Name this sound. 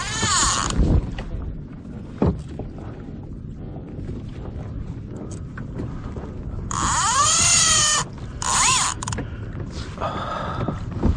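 fishing reel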